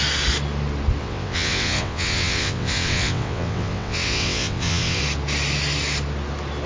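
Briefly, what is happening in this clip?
Aerosol spray can of sealant hissing in many short bursts.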